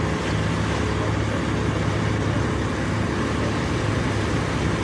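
100-ton truck-mounted mobile crane's diesel engine running steadily with a low, even drone while it holds its load.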